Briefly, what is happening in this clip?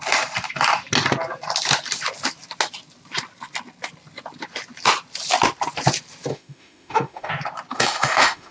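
A 2016-17 Upper Deck SP Authentic hockey hobby box being opened by hand: the cardboard lid tearing and scraping open, a paper insert sheet rustling, and card packs crinkling and clicking as they are lifted out. The sound is a string of short, dry scrapes and crackles.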